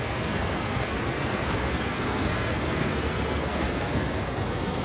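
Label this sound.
rushing noise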